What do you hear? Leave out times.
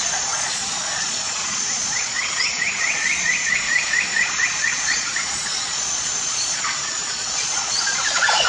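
Keel-billed toucan calling.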